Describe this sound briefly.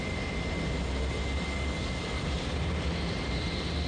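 Steady factory-floor machine noise from a line of KUKA spot-welding robots.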